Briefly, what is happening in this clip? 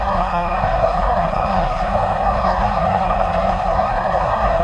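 Blade 350 QX3 quadcopter's electric motors and propellers whirring steadily, heard from the camera on board.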